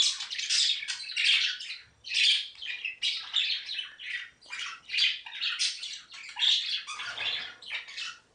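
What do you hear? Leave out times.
Budgerigar chattering.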